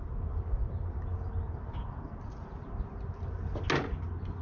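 A single short cough about four seconds in, over a steady low hum.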